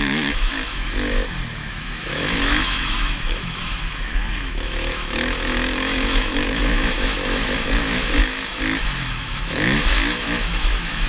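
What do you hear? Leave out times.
Motocross bike engine heard from the rider's helmet camera, revving up and falling off again and again as it accelerates out of corners and shifts, over a constant low wind rumble on the microphone.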